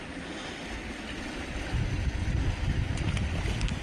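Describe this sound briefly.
Wind buffeting the microphone.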